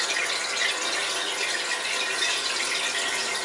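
Steady trickle of water circulating in a home aquarium, an even hiss with no breaks.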